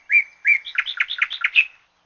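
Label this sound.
bird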